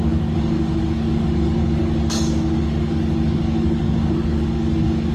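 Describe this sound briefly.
Sharp clicks of golf clubs striking balls.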